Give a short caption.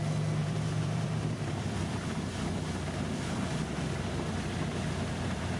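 Electric-converted Glastron speedboat running up onto a plane under power.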